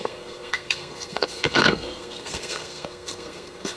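Handling noise as the camera is moved about: scattered light clicks, taps and rubbing of plastic and fabric, with one louder rustling scrape a little under two seconds in, over a faint steady hum.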